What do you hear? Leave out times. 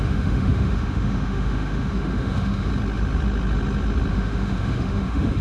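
Bobcat 331 mini excavator's 42 hp diesel engine running steadily while the boom, arm and bucket are worked.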